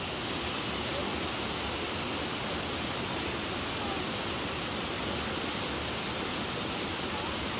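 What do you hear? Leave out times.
Mountain stream rushing over granite boulders, a steady, even rush of water.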